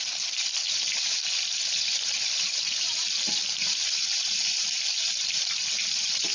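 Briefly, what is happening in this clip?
Spiced tilapia pieces frying in hot oil in a large black karahi.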